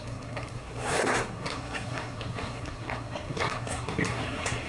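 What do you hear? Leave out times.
Close-miked slurping of instant ramyun noodles.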